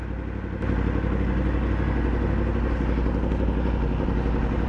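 Yamaha MT-10's crossplane inline-four engine running at low, steady revs, getting louder about a second in and then holding even.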